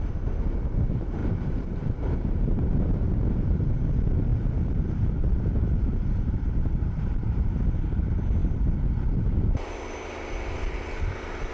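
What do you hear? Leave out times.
Boat engine running steadily under way, buried in a heavy low rush of wind and water.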